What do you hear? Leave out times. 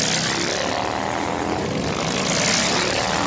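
A procession of cruiser motorcycles riding past one after another, their engines running in a continuous drone. Engine pitches rise and fall as each bike goes by.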